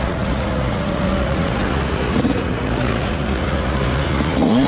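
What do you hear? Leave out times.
TM 125 MX motocross bike's 125 cc two-stroke single-cylinder engine being ridden hard around a dirt track, revving up and dropping back again and again as the rider accelerates, shifts and backs off for corners.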